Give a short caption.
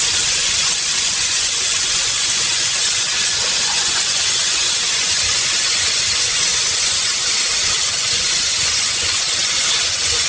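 Lamb chops sizzling steadily in a hot ridged grill pan.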